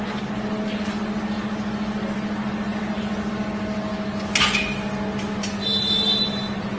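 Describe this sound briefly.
A steady low electrical or motor hum.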